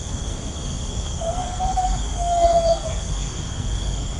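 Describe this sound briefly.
Steady high-pitched chorus of insects such as crickets.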